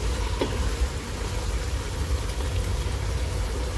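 Mixed vegetables sizzling steadily in a nonstick pot, with a wooden spatula knocking against the pot twice in the first second as they are stirred.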